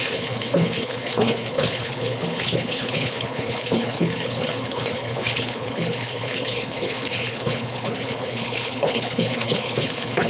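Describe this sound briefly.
Field snails sizzling in hot oil in a nonstick frying pan as they are sautéed, with frequent irregular pops and spatters and the wooden spatula knocking as they are stirred. A kitchen range hood fan hums steadily underneath.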